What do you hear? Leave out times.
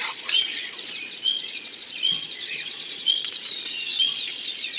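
Songbirds singing: repeated short chirps and fast high trills.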